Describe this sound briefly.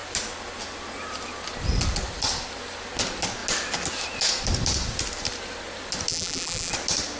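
Computer keyboard being typed on slowly: irregular keystroke clicks in short runs with pauses between, over a steady faint hiss.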